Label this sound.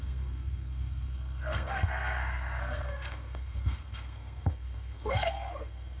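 kitten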